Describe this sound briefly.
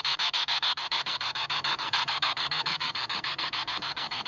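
Spirit box (radio ghost box) sweeping through radio stations.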